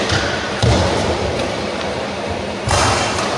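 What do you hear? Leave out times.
Badminton rally.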